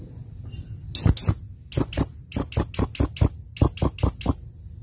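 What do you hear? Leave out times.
Male blue-crowned hanging parrot (serindit) calling: shrill, very high-pitched chirps.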